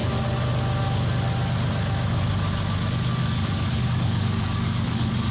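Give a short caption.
Freight train cars rolling past close by, a steady low rumble of steel wheels on the rails that keeps on without a break.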